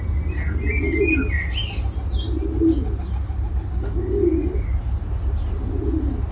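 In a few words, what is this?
pigeon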